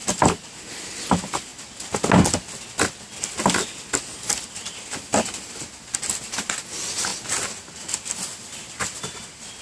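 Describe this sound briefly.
Swiss Army knife awl twisted back and forth by hand in a soft pine board, scraping and clicking irregularly as it bores a through hole and begins to break through the far side.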